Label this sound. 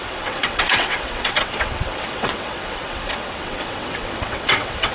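handling noise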